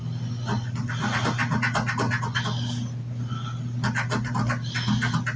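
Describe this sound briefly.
A coin scratching the scratch-off coating from an instant lottery ticket on a table.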